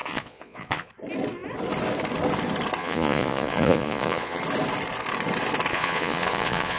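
Small round fruits tumbling off a plastic toy dump truck's tipped bed and clattering onto concrete, then the toy truck's plastic wheels rolling over rough, gritty ground with a steady, dense rattle.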